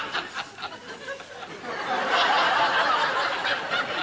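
Studio audience laughing, the laughter swelling to its loudest about two seconds in and easing off near the end.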